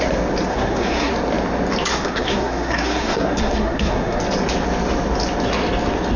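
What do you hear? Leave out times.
A dog's wet mouth sounds.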